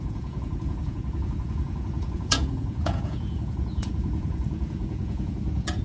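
A steel ladle knocking against a metal cooking pot about five times as soup is scooped out, the loudest knock about two and a half seconds in, over a steady low rumble.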